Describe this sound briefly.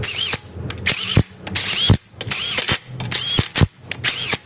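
A cordless power driver runs a bolt into a go-kart's rear bearing hanger in several short bursts, each whining up and down.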